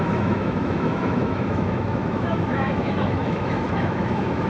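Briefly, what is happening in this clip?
Metra commuter train running at speed, heard from inside the cab car: a steady rumble of wheels on rail with a faint steady whine and occasional clicks over the track.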